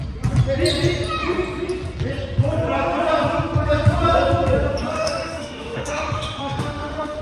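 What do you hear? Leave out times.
Basketball bouncing on a sports-hall floor during play, echoing in the large hall, with players' voices calling out throughout.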